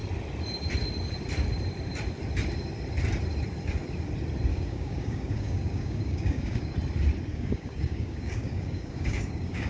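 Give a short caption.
Container freight wagons rolling past on the rails.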